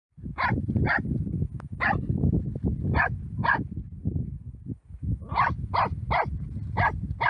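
Puppy barking at a snake: about ten short barks, five spaced out, then after a pause about four and a half seconds in, a quicker run of five, over a steady low rumble.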